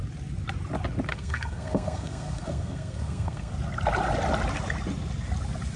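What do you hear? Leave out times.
Water sloshing and trickling over a steady low rumble, with a few scattered knocks.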